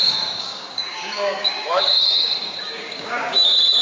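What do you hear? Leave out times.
Youth basketball game in a large gym: a basketball bouncing on the hardwood court under many overlapping voices of players and spectators calling out.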